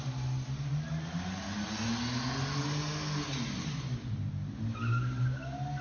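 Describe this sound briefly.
BMW E39 5 Series doing a burnout.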